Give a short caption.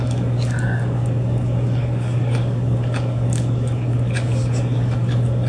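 Close-miked mouth sounds of eating a sushi roll: soft chewing with faint wet clicks, over a steady low hum.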